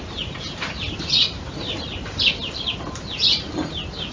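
Small songbirds chirping: clusters of short, high, falling notes about once a second.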